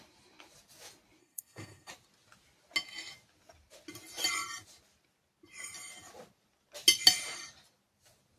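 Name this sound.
cutlery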